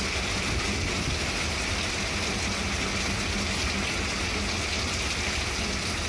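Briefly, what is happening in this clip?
Steady rain from Hurricane Milton pouring down, an even hiss with a low, fluttering rumble of wind underneath.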